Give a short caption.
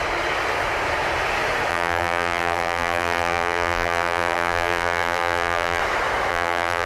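Freight train wagons, refrigerated vans and container flats, rolling steadily past over a low concrete bridge: a continuous rumble and rush of steel wheels on rail.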